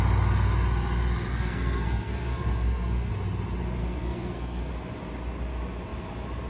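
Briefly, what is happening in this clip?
Ice cream truck's engine pulling away and driving off.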